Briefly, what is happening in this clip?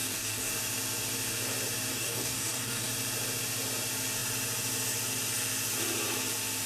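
Knifemaking belt grinder running steadily, its motor humming under the hiss of the abrasive belt. Several times a metal knife handle scale is pressed onto the belt, giving short, louder grinding passages.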